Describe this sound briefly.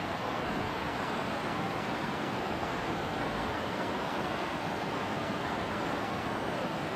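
Shallow mountain river rushing fast over rocks in white-water rapids, a steady even rush of water.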